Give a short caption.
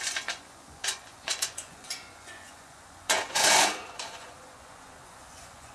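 Steel roasting pans and a wire grill rack clattering as they are handled and stacked.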